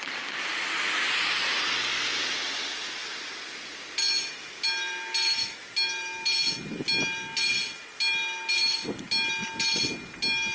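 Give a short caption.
A car drives over the crossing.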